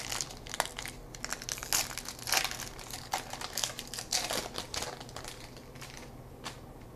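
Crinkling and tearing of a trading-card pack's foil wrapper as it is opened, with irregular crackles that die down about five and a half seconds in.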